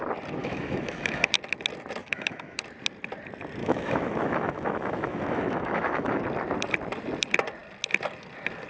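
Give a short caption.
A cyclocross bike ridden over rough ground: knobby tyres rolling on dirt, with frequent clicks and rattles from the bike and wind on the microphone.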